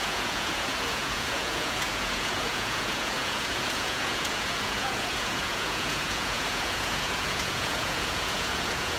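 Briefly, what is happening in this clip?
Heavy tropical rain pouring onto a flooded street, a steady, even hiss.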